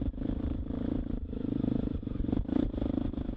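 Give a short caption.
Enduro dirt bike engine running at low to middling revs, the note rising and falling with the throttle, with frequent knocks and clatter from the bike over a rough dirt trail.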